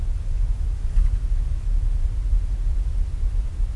Marloes and St. Brides, UK - european storm petrel ...
Skokholm Island Bird Observatory ... storm petrel calls and purrings ... lots of space between the calls ... open lavalier mics clipped to sandwich box on bag ... calm evening ...